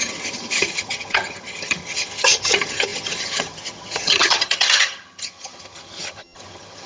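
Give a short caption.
Light handling noise: scattered clicks, taps and scrapes.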